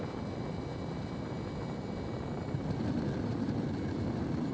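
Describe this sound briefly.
Metroboard electric skateboard rolling fast over rough asphalt.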